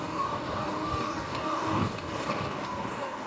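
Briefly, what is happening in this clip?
Electric dirt bike's motor whining while riding.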